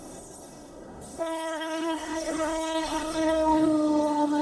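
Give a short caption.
Indian Railways WAP-4 electric locomotive's horn sounded in two long blasts as the locomotive approaches at speed.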